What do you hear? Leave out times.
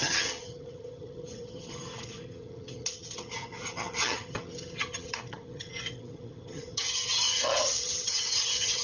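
Chopped carrot, onion, tomato and garlic sizzling in hot oil in a frying pan.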